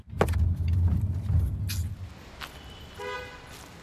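Low rumble of a car driving, heard inside the cabin, which drops away about two seconds in. About three seconds in comes a short, steady horn toot.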